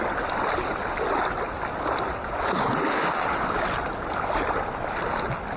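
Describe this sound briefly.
Seawater sloshing and splashing close up around a person wading through shallow surf.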